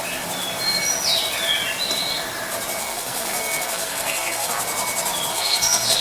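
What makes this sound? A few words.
bird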